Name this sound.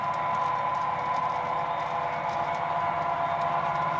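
model train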